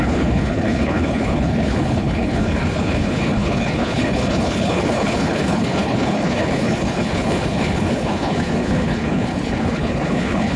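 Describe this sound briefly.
Freight train cars rolling past at close range: a loud, steady rumble of steel wheels on the rails, with two thin, steady high tones above it.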